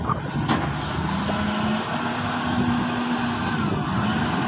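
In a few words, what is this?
forklift engine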